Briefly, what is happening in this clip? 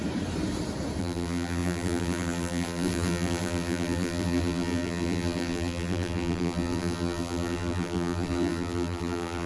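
Freight train cars rolling past, with a steady, continuous noise of steel wheels on rail.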